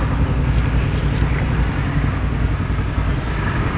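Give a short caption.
Motor vehicle traffic: a steady low rumble.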